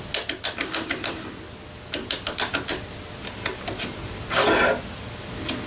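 Small metal clicks and clacks of a Wera quick-release bit adapter as its spring-loaded sleeve is pulled and the hex bit is worked out of it: two runs of quick, sharp clicks, then a brief rustle and one last click near the end. The sleeve has to be pulled back to release or insert the bit.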